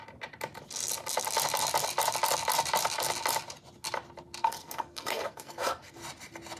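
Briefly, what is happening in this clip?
Wooden tabletop clips being fitted into the table apron's groove and screwed down.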